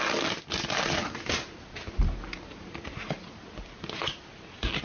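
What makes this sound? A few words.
card pack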